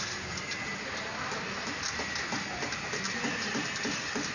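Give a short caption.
A steel collapsible gate being pulled closed along its track, its folding metal lattice and rollers rattling and clicking.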